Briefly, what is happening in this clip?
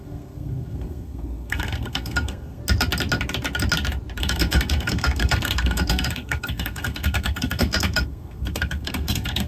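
Typing on a Keychron mechanical keyboard: a fast, steady run of keystroke clacks.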